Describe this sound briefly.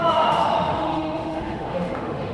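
Badminton racket strings striking a shuttlecock during a doubles rally: sharp cracks at irregular intervals, echoing in a large hall, with voices underneath.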